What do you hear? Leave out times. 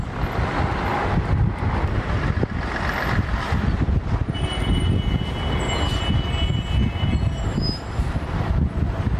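Busy city street traffic: buses and cars driving past with a continuous engine and tyre rumble.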